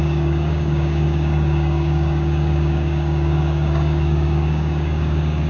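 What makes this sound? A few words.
excavator engine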